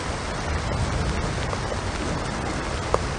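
Pouring rain falling steadily, a continuous hiss of drops.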